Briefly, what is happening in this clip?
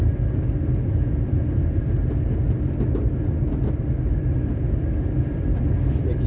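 A truck's diesel engine running steadily with heavy road rumble, heard from inside the cab while driving.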